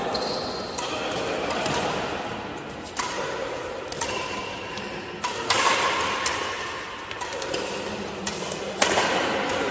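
Badminton rackets striking a shuttlecock during a rally: several sharp hits a second or more apart, ringing in a large hall over a murmur of voices.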